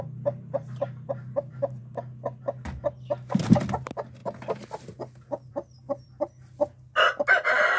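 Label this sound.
chicken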